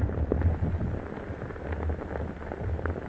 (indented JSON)
{
  "title": "Vilnius, Lithuania, moving ice in river",
  "date": "2021-03-03 13:20:00",
  "description": "Moving ice in river Neris. Recorded with contact microphones and geophone",
  "latitude": "54.69",
  "longitude": "25.26",
  "altitude": "90",
  "timezone": "Europe/Vilnius"
}